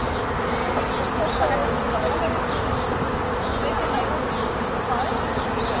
Prinzessinnengarten Moritzplatz, Prinzenstraße, Berlin - colony of bees
Prinzessinnengarten Berlin, suddenly a colony of bees appeared in the garden, gathering just above me in a tree.
(Sony PCM D50)